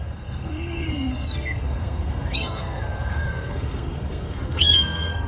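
Kittens mewing: a series of short, high-pitched mews, the last one longer and held near the end.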